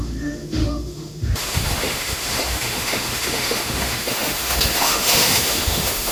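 Wind hissing and rumbling on the microphone outdoors, starting abruptly about one and a half seconds in, with a sharp click near five seconds. Before it there is a short stretch of faint low hum.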